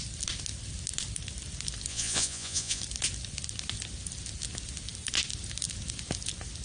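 Wood campfire burning, crackling with irregular sharp pops and snaps over a faint low steady background.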